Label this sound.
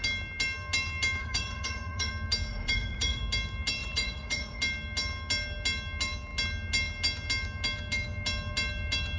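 crossing bell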